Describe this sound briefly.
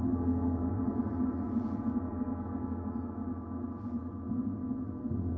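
Gongs, a Bifrost titanium gong and a water gong, ringing in a long sustained wash of many steady overtones over a deep low hum.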